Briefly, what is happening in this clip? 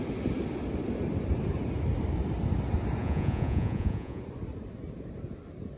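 Sea surf breaking and washing up a sandy beach.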